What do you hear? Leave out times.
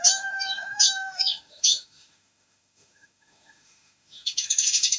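Birds chirping in short high calls throughout.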